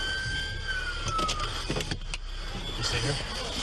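Roadside traffic sound picked up by a police cruiser's dashcam: a steady low engine rumble with a faint high whine that slides down in pitch about a second in.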